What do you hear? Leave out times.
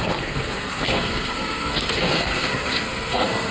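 1/8-scale RC rock crawler driving over loose stones: a faint, steady whine from its electric motor and gears under a rough crunching.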